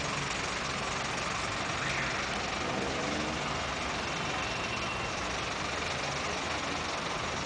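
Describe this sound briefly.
Congested road traffic: the engines of idling and creeping buses, vans and cars, with car horns honking.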